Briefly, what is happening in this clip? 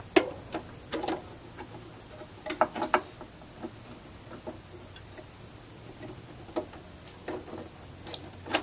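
Irregular small clicks, taps and scrapes of hands working a PCI Express expansion card and its metal bracket into a slot inside a Mac Pro's case.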